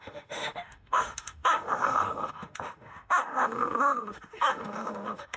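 French bulldog growling in a series of irregular bursts, some short and some drawn out about a second, while biting at a plastic pool-ladder rung in play aggression.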